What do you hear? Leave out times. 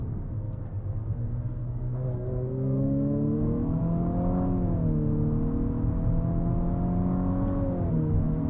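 Cabin sound of a 2022 Infiniti QX55 driving on the road: the 2.0-litre variable-compression turbo four-cylinder hums steadily over tyre and road noise at about 55 mph.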